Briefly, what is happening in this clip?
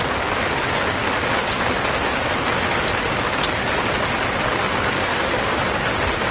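Steady rain falling, with a few faint drop ticks.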